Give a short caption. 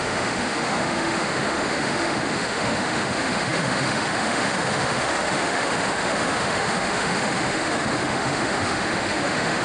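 Steady rush of water and wind from a motorboat water taxi under way at speed.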